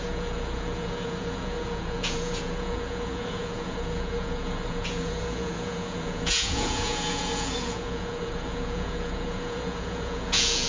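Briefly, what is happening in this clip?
Rail-car toilet running its flush cycle.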